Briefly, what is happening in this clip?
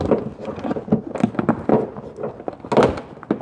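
Plastic vapor-barrier sheet on the inner car door being peeled away from its sticky sealant with a plastic trim tool: irregular crackling and tearing with many sharp clicks at random spacing.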